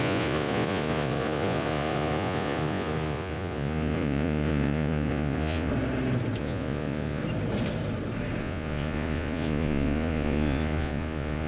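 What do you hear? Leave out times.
Fendt 926 Vario TMS tractor's diesel engine running steadily while it hauls a loaded Benzberg dumper trailer, its note rising and falling a little.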